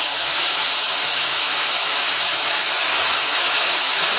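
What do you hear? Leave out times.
Steady, even hiss from a friction stir welding setup while its rotating tool traverses a seam in aluminium, with a cooling nozzle aimed at the tool.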